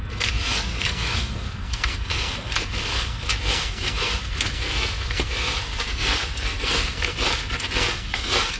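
Dry leaves and debris crunching and scraping in quick repeated strokes, about two a second, over a steady low rumble.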